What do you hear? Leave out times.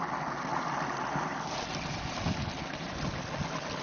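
Foaming water pumped out of a concrete outfall, pouring and churning into the waterway in a steady, loud rush.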